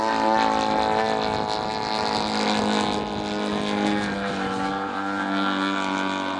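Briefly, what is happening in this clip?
Desert Aircraft 100 cc twin-cylinder two-stroke petrol engine of a large radio-controlled Yak 54 model airplane running in flight.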